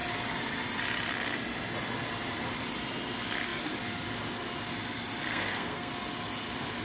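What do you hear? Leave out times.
Corded electric hair clippers running steadily, cutting hair over a comb.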